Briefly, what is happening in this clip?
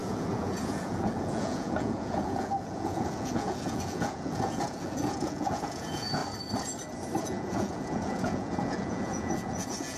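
Coupled Ganz articulated tram rolling slowly past at close range.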